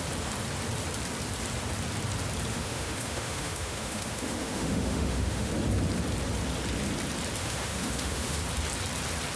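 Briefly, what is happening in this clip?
Heavy rain falling steadily, with rolling thunder rumbling low several times.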